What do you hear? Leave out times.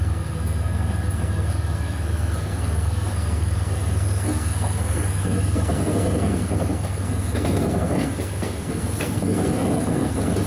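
Diesel passenger train running along the track, heard from a window of the moving train: a steady low engine drone.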